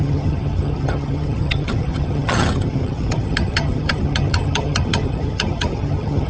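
Light taps of a claw hammer on a metal double-groove V-belt pulley, driving it down onto a new motor's shaft. A few scattered taps come first, then a quick run of about ten in the middle, over a steady low rumble.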